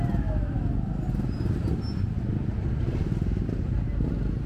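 Steady low rumble of motor traffic, with people's voices in the crowd; a voice calls out briefly just after the start.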